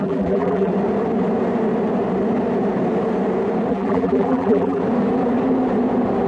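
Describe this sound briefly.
Tobu 50000-series electric train heard from inside a motor car as it runs through an underground tunnel after pulling out of a station: a steady, loud rumble of wheels and running gear, with a low hum held at an even pitch, the tunnel walls closing the sound in.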